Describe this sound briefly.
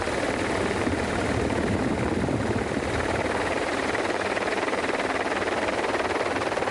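Helicopter rotor and engine noise, a steady dense chopping with a faint high whine above it.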